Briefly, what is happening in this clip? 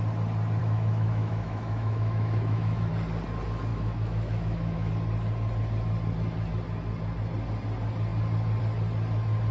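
Narrowboat's diesel engine running steadily at cruising speed inside a brick canal tunnel.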